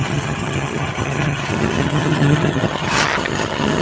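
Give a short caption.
Hydrogen fuel-cell multirotor drone in flight, its propellers making a steady buzz with several tones.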